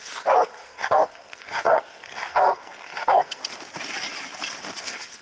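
Rottweiler barking at the helper hidden in an IPO blind, the hold-and-bark: five loud barks, a little under a second apart, then it stops.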